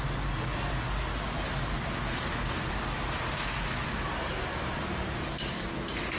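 1:18-scale battery-powered RC off-road toy car running across a tiled floor, its motor and tyres making a steady rumbling drone. A few sharp knocks come near the end.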